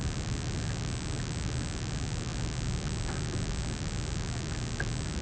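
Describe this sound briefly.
A steady hiss with a thin, high, constant whine, broken by a few dull knocks.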